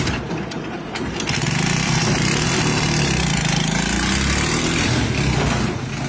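Motorcycle cargo loader rickshaw's engine running, picking up and getting louder about a second in as it pulls away, then easing off near the end as it drives off.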